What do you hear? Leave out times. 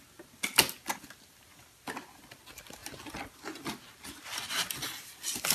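A cardboard toy box being opened by hand: its flaps are pulled up and scrape.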